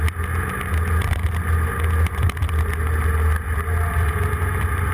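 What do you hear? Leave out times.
Vehicle travelling along a road at steady speed: a continuous low engine drone with road and wind noise on the microphone.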